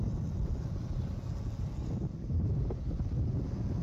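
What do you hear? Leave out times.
Wind buffeting a phone microphone on a moving motorcycle, a loud steady low rumble with the bike's running noise underneath.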